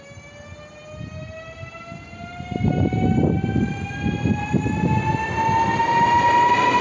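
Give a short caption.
Koleje Dolnośląskie 36WEh electric multiple unit pulling out of the station: its traction drive whines, rising steadily in pitch as it accelerates.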